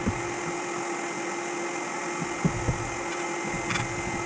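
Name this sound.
workshop hum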